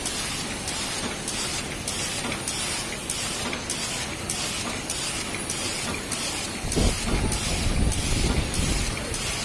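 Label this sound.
packing machine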